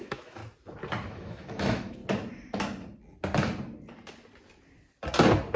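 Knocks and rattles of a Bosch dishwasher's lower wire rack being rolled out on its rails and the plastic filter being set back into the sump, several separate clacks with the loudest a little after five seconds in.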